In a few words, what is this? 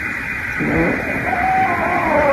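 cat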